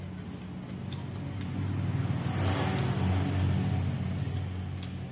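A motor vehicle's engine passing, swelling to its loudest about two and a half to three and a half seconds in and then fading, over a steady low hum.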